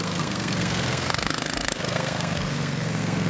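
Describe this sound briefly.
Small single-cylinder engines of a mini bike and an off-road go kart with a Predator 212 four-stroke revving up and down as they ride past, the pitch rising and falling; the sound changes abruptly several times.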